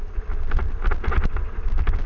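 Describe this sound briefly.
Mountain bike rolling fast over a loose rocky gravel trail, heard from a helmet camera: tyres crunching and the bike rattling in a dense run of small clicks, over a heavy, steady rumble of wind on the microphone.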